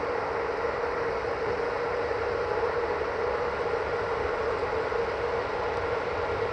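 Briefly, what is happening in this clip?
CFR LE5100 (class 40) electric locomotive humming steadily: one strong constant mid-pitched tone over an even whirring noise.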